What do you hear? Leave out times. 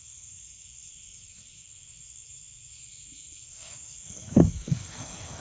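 Steady, high-pitched chorus of insects.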